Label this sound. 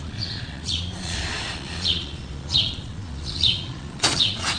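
bird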